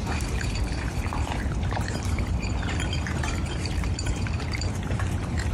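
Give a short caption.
Miniature Schnauzer puppies eating from ceramic bowls: scattered small clicks of kibble against the bowls and wet chewing sounds, over a steady low rumble.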